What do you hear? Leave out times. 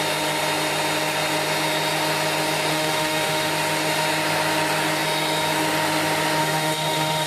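DeWalt planer-thicknesser running with a steady motor whine, its cutterhead shaving wood as a board feeds through. The cutting noise shifts and briefly stutters several times as the stock passes the knives.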